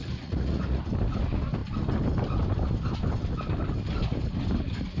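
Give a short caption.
Continuous low rumble of wind buffeting the microphone over the boat's running engine.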